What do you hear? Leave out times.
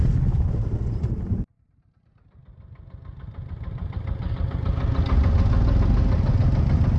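Motorcycle engine running steadily while riding along a rough dirt track.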